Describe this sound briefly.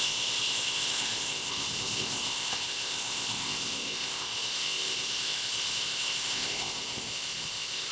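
Large vertical bandsaw running and cutting through log sections, a steady high hiss of the blade in the wood, with a couple of short knocks.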